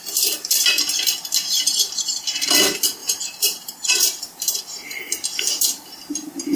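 Steel bicycle spokes clicking and clinking against one another and the hub as a spoke is threaded through a hub-flange hole while lacing a wheel. The clicks are irregular, with a few sharper ones near the start, about two and a half seconds in and near the end.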